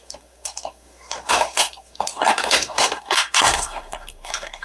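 Small cardboard toy box being slit open with a knife and handled: a quick run of clicks, scrapes and crinkles, with a low thump about three and a half seconds in.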